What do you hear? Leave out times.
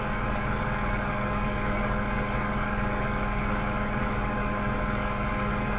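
Mosquito ultralight helicopter in steady forward flight, its engine and rotor running at a constant, unchanging pitch as heard from the pilot's seat in the cockpit.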